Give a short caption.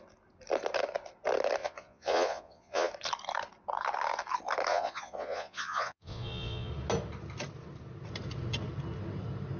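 Mouthfuls of freezer frost being bitten and chewed close to the microphone: a run of loud, separate crunches in quick groups.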